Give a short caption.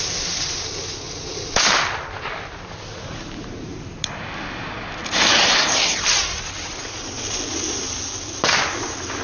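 Nico Klo-Cracker firecrackers with clay plugs going off one at a time.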